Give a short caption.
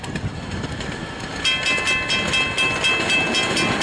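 A small train running on track, with rumble and fast even clicking from the wheels.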